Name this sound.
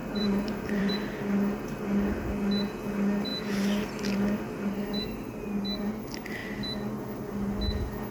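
photocopier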